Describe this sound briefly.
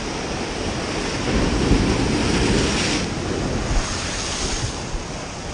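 Sea surf breaking and washing over shoreline rocks, with wind buffeting the microphone.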